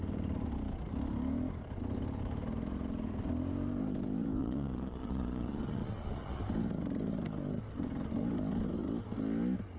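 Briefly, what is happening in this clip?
Dirt bike engine ridden hard, revving up and down over and over as the throttle is worked.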